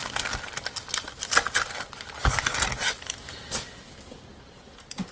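Rustling and small crackling clicks of stamp sheets and their plastic packets being handled and sorted through, dying down for about a second near the end before the handling picks up again.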